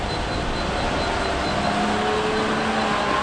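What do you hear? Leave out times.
Hidromek HMK 640 wheel loader's diesel engine running steadily as the machine drives with a full bucket of gravel.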